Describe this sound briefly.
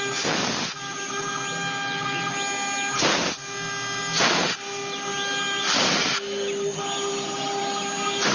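CNC router's 1.5 kW air-cooled spindle whining steadily at high speed.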